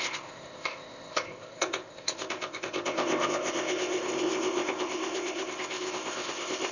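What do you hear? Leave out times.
Turning tool cutting into a spinning leylandii (conifer) blank on a wood lathe: a fast, even scraping chatter over the lathe's steady running hum. The cut stops briefly several times.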